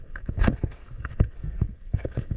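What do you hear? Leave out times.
Underwater sound picked up through an action camera's housing.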